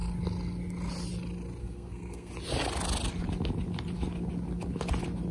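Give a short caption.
Domestic cat purring steadily while being stroked and massaged by hand.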